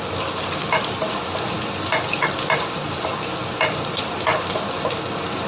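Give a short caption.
Chopped red onion frying in hot oil in a nonstick wok.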